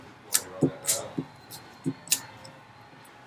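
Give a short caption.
Glue stick being rubbed along a paper cutout on a tabletop: a string of faint, short scrapes and light taps, about eight in all.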